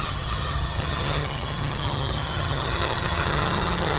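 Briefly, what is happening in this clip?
Kubota M6040SU tractor's diesel engine running hard under load, pulling a rotary tiller through deep mud, its engine note shifting several times.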